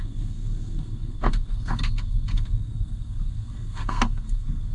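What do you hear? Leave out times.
Scattered plastic clicks, rattles and knocks as a combine's warning display panel is handled and its circuit board and wiring connectors are pulled free.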